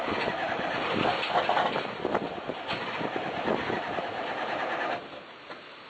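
A 6.2L V8 diesel (GM/Detroit Diesel) running cold just after a 5 °C cold start, heard at its vertical exhaust stack, with dense, uneven knocking. Near the end the sound drops suddenly to a quieter run.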